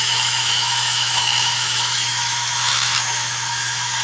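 Electric toothbrush running in the mouth while brushing teeth: a steady high-pitched buzz with a scrubbing hiss.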